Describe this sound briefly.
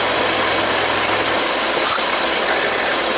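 Milling machine running with an end mill cutting aluminium: a steady whir and cutting hiss with a few sharp ticks.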